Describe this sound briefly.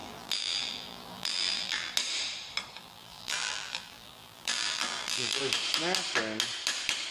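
A hammer strikes a steel striking screwdriver set against the head gland of a John Deere hydraulic loader cylinder, driving the gland inward to expose the retaining-ring notch.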